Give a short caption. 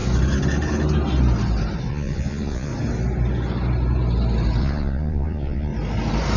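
Car driving in slow city traffic: a steady low engine and road rumble.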